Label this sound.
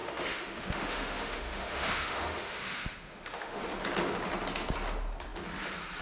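pouring kibble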